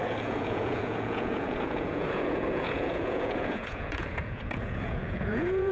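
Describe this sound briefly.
Skateboard wheels rolling on smooth concrete with a steady rumble.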